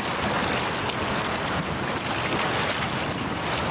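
Rushing whitewater of a river rapid churning around a canoe, a steady noise mixed with wind buffeting the microphone.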